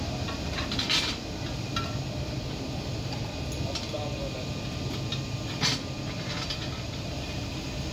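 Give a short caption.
Stick (arc) welding on a small steel part: the electric arc crackling steadily over a low steady hum, with a few sharp metallic clinks.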